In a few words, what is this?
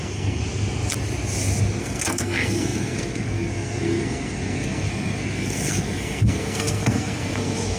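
car engine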